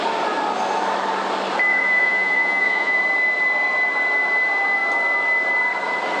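A single steady high-pitched warning beep starts abruptly about one and a half seconds in and holds for about five seconds while the doors of an E7 series Shinkansen close before departure. Steady station hum runs underneath.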